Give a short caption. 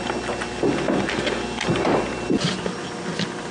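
Scattered light clicks and knocks of wooden organ parts and their metal strips being handled.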